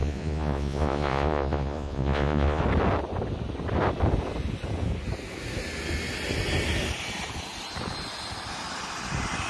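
Wind buffeting the microphone in heavy gusts. From about halfway, the steady whine of an easyJet Airbus A319's jet engines grows as the airliner comes in on approach to land.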